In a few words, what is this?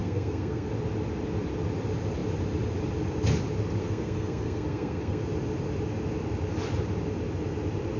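electric locomotive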